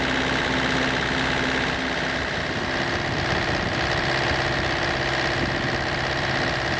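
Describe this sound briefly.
Kubota V2203 2.2-litre four-cylinder diesel engine running steadily at low idle.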